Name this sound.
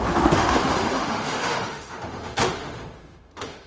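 handling noise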